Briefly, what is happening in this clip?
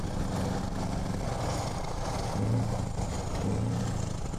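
A Scania R500 V8 truck running at motorway speed through an open exhaust pipe, a steady deep engine note with road noise.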